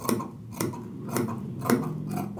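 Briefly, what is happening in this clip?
Tailoring scissors cutting through blouse fabric on a table.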